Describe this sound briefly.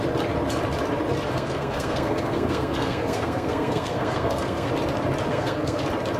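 Line-shaft-driven metal lathe running with its four-jaw chuck turning a steam engine piston rod for thread cutting, giving a steady clatter of gears and fine ticking.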